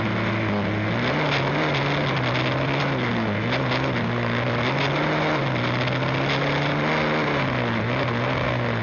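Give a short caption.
Formula Student combustion race car's engine heard from the onboard camera, revving up and down repeatedly.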